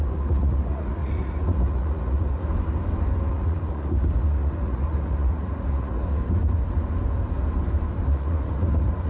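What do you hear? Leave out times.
Steady low road and engine rumble inside a moving Honda sedan's cabin at highway speed, with a few scattered small clicks and knocks.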